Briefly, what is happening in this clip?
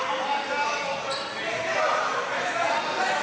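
Echoing gym sound of a basketball game: voices of players and spectators talking and calling out, with a basketball bouncing on the hardwood floor.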